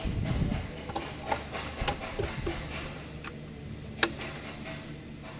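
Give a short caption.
Hands working on hoses and connectors in a car's engine bay: scattered sharp clicks and knocks of plastic and metal parts.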